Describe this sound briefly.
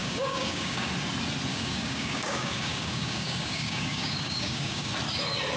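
Raw shrimp being peeled with a small knife and handled in a bowl of water: a few sharp clicks of knife and shell, with small splashes. Under it a steady low rumble and short chirps recur throughout.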